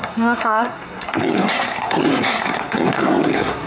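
Three pulls on the recoil starter of a Kanto KT-CS1700 two-stroke chainsaw with the choke on, each a rasping drag of the cord turning the engine over. The pulls purge air from the fuel system before starting. After the third pull a low, steady engine note carries on near the end.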